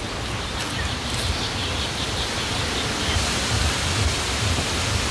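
Outdoor wind on the microphone: a steady hiss with irregular low rumbles.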